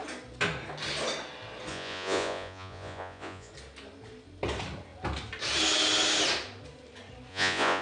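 A power drill runs once for about a second, partway through, at the steel track bracket of a sectional garage door. Sharp knocks and clatter from handling the door's metal fittings come before and after it.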